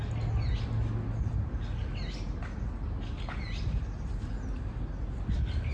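Small birds chirping, short calls that slide down and up in pitch, repeated every second or so over a steady low rumble.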